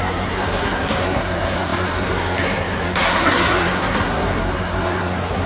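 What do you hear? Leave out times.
Badminton rackets striking a shuttlecock during a doubles rally: a few sharp light clicks.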